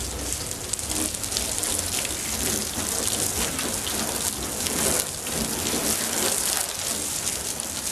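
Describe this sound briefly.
Water from a hand-held hose splashing steadily onto a car's bonnet, a dense patter like rain on a hard surface.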